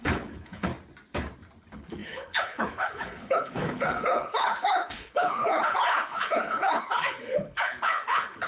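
People's voices: loud laughter and vocal noises without clear words, in quick, repeated bursts.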